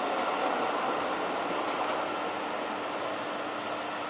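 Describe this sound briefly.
Keio 8000 series electric train pulling out and drawing away, its running noise fading steadily as it recedes. A faint steady hum lies underneath.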